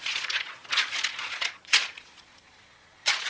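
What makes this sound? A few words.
paper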